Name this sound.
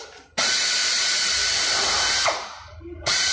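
air ratchet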